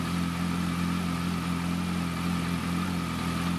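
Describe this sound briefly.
Kawasaki Concours 14's inline-four engine idling steadily just after a cold start. The ECU-driven cold-idle cam on the throttle bodies holds it at a raised fast idle.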